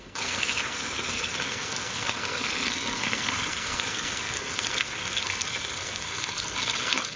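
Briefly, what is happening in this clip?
Water poured from a steel vessel into a large metal cooking pot of rice and vegetables.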